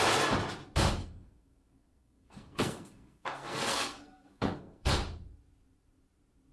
Putting a metal sheet in the oven (and then pulling it out). Oven door opens and closes, then some buttons on the oven are pressed.